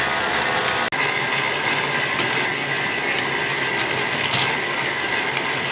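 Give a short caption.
All-K'NEX plastic parts-feeder machine running off a single electric motor: a steady whir of plastic gears and mechanisms with a thin steady whine.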